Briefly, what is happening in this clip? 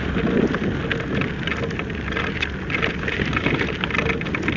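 Loose gravel crunching and crackling steadily under travel along a gravel road.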